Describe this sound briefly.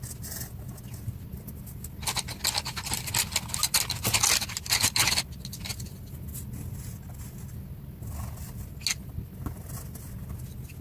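Coloured pencil scratching as it shades on paper, under a low steady hum.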